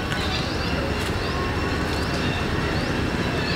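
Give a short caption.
Outdoor ambience: a steady noise bed with many short, quick high chirps scattered throughout, over a faint steady high whine.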